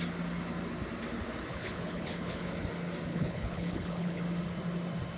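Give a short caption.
Steady low hum and air noise from running room appliances in a small room, with a few faint clicks and soft bumps from the camera being handled.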